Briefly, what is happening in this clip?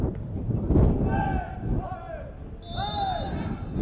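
Footballers shouting on the pitch, with two short blasts of a referee's whistle.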